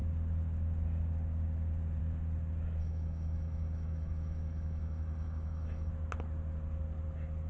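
Steady low mechanical hum, unchanging throughout, with one sharp click about six and a half seconds in.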